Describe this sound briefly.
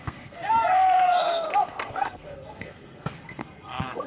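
A volleyball struck several times during a rally, each hit a sharp slap.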